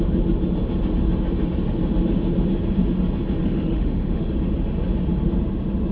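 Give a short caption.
Freight train rolling through a grade crossing, the railcars passing in a steady, unbroken rumble, heard from inside a stopped car.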